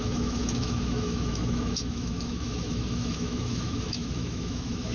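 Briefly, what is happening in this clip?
Fish grilling on a metal grate over coal briquettes, with scattered sharp crackles and clicks over a steady low rumble and hum.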